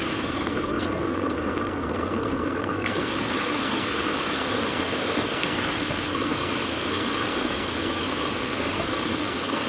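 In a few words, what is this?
drill press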